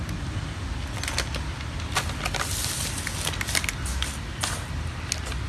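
A cat crunching dry kibble from a plastic plate: a run of sharp, crisp clicks, thickest from about one and a half to three and a half seconds in, over a steady low rumble. Near the end a short steady tone begins.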